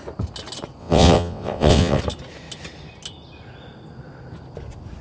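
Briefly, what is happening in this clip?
Gear being set down and shifted in a pickup truck's bed.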